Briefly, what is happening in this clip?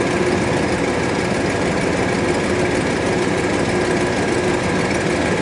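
1977 GMC Motorhome's Oldsmobile V8 idling steadily with the dash air-conditioning compressor engaged, running while the AC system draws in refrigerant during a recharge.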